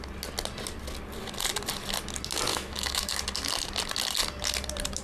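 Metallised plastic snack wrapper being cut open with scissors: irregular crinkling and crackling from the packet as it is handled, with several louder snips and crunches along the way.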